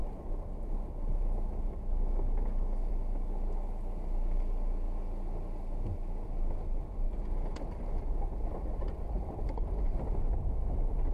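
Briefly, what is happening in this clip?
A car driving slowly along a rutted dirt track, heard from inside the cabin: a steady low engine drone and tyre rumble, with an occasional knock as it goes over bumps.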